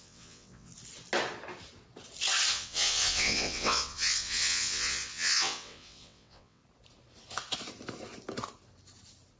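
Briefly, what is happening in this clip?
Plastic slime tubs being handled and opened.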